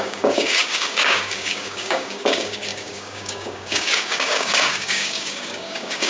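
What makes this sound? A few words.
onion peeling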